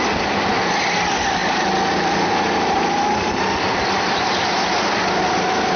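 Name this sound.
go-kart engine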